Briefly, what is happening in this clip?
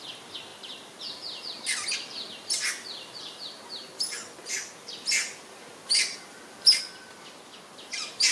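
Short, high bird chirps, scattered and repeating, some in quick runs.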